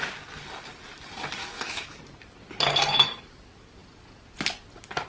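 Ice cubes clinking against glass tumblers as they are filled from a plastic bag of ice, with the bag rustling. The loudest clink, with a short ring, comes about two and a half seconds in, and a few sharp small clicks follow near the end.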